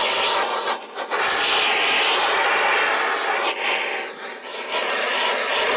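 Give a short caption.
Propane weed-burner torch running with a steady rushing noise as it scorches pallet-wood boards. The noise breaks off briefly a few times.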